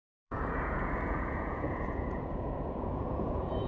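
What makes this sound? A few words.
trolleybus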